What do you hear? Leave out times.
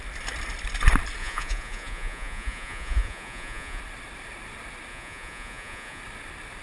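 Steady rushing of a wide, fast river, with a few dull thumps.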